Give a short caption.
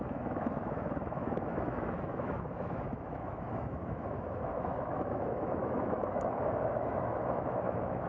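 Sikorsky S-64 Skycrane heavy-lift helicopter hovering low, its twin turbine engines and six-blade main rotor running loud and steady, easing off slightly a couple of times.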